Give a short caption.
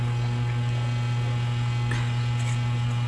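Steady low hum throughout, with a few short sharp clicks and soft chewing of boiled baby octopus now and then.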